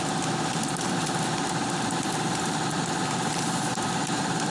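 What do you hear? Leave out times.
Steady engine drone with a constant high hum, typical of a fire engine running its pump to supply hose lines. Scattered crackles and a few sharp pops come from the burning motorhome.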